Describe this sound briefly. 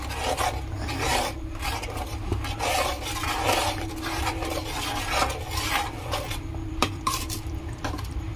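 Metal spoon stirring and scraping a thin, wet masala around a metal frying pan in repeated uneven strokes, as the spice paste is fried with a little water.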